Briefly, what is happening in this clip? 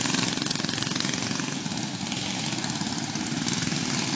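Several small go-kart engines running as the karts lap a dirt oval track.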